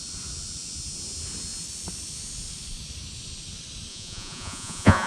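Steady high-pitched buzzing of insects in a field, with a single sharp knock about four and a half seconds in.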